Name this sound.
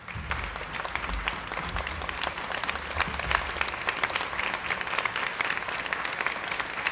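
applause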